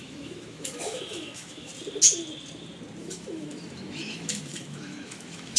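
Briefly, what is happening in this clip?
Domestic pigeons cooing repeatedly while they feed.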